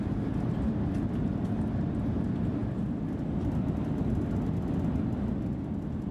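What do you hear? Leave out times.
Steady low rumble of an ICE 3 high-speed electric multiple unit on the move, heard from inside the passenger section behind the driver's cab.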